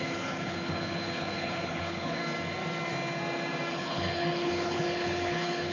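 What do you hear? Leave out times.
Router running in a router table with a solid carbide spiral bit, jointing the edge of a figured maple board fed along the fence: a steady whine over a hiss.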